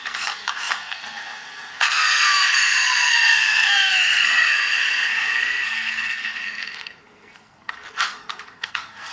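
Tonka friction-flywheel toy car motor, its gears just cleaned of hair and greased, spinning down: a whine that starts suddenly about two seconds in and falls steadily in pitch as it fades out over about five seconds. Rapid clicking and rattling from the toy being handled comes before and after the whine.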